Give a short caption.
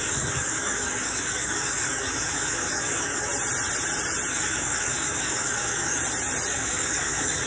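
Kitchen tap running steadily onto a wet kitten in a stainless steel sink, while the kitten, about nine weeks old, gives three high mews.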